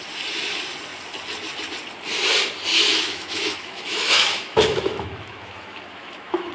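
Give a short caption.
Hot fat sizzling steadily in a metal pan as sugar is tipped in.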